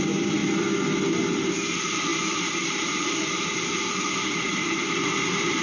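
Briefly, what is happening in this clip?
Sawmill saw running steadily as timber is fed through it: a loud, even mechanical noise with a high steady whine, shifting slightly in tone a few times as the cut goes on.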